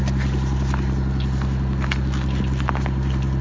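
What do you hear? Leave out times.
A steady low engine drone, with splashes and a few sharp clicks from a hooked black sea bream thrashing at the surface as it is brought to the landing net.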